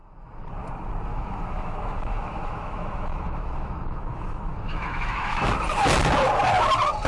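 Car road and cabin noise picked up by a dashcam. About four and a half seconds in, a loud burst of tyres squealing and skidding lasts about two seconds as the car makes a sudden move.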